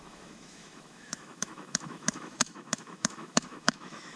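Farrier's hammer driving a horseshoe nail through a steel shoe into a mule's hoof: nine sharp blows, about three a second, starting a little over a second in.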